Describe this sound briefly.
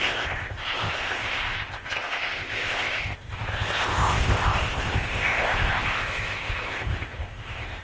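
Hiss and scrape of edges carving packed snow on a downhill run, swelling and fading several times with the turns, over wind rumble on the microphone.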